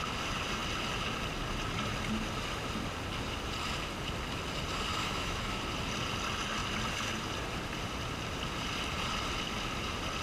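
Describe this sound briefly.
Small sea waves washing and splashing against shoreline rocks, a steady wash that swells a little now and then.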